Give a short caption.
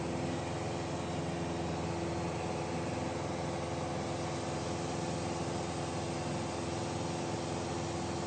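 Piper Warrior's four-cylinder Lycoming O-320 engine and propeller droning steadily in flight, heard inside the cabin.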